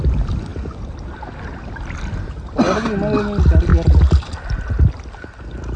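Water sloshing and splashing as several people wade chest-deep through weedy backwater, stirring it up, with low rumbling swells throughout. A man's voice is heard briefly about halfway through.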